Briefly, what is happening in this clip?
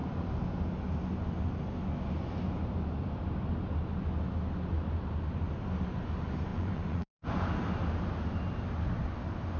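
Steady vehicle and road noise.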